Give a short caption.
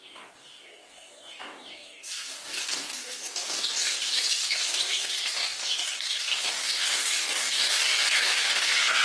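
Vegetable bora batter frying in hot oil in a kadai.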